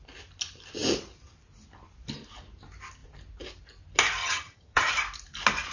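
A fork scraping and tapping on a plate, with two longer scrapes about three and a half and four and a half seconds in, and quiet chewing and mouth sounds between.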